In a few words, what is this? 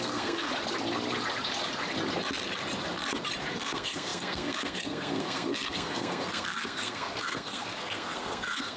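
cleaver chopping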